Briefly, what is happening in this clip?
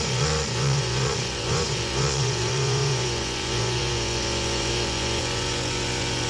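Toyan FS-S100A single-cylinder four-stroke nitro engine running, revved by remote throttle in repeated short blips, idling steadily between them.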